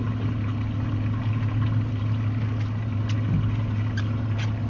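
Boat engine idling with a steady low hum. A few sharp clicks come about three to four and a half seconds in.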